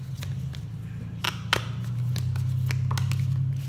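Tarot cards being shuffled by hand: scattered short flicks and taps of the cards, over a steady low hum that grows louder early on and keeps going.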